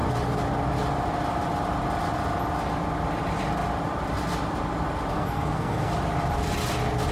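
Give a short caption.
The diesel engine and drivetrain of a New Flyer Xcelsior XD40 city bus, heard from inside the passenger cabin as the bus drives. The engine note falls back.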